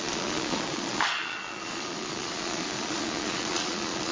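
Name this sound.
fence machine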